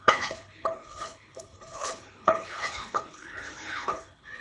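Spatula knocking and scraping against the pan and a plate as thick, sticky carrot halwa is scooped out: a run of irregular clinks, several with a short ring, and scraping in between.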